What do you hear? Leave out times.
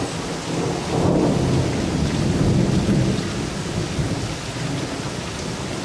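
Steady rain falling, with a few scattered drips.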